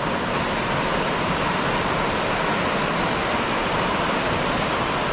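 Ocean surf: a steady wash of breaking waves. About one and a half seconds in, a thin high whistle is held for about a second, then breaks into a quick rising run of high ticks.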